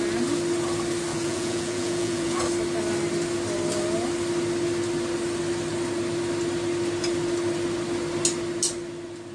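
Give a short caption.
Meat pieces frying in a wok with a steady sizzle, a wooden spatula stirring and now and then clicking against the pan.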